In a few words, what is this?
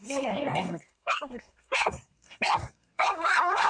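dog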